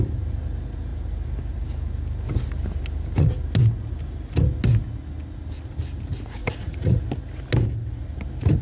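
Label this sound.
car pedal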